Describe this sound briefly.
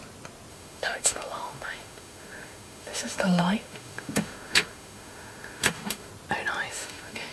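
A woman whispering in short phrases with brief pauses.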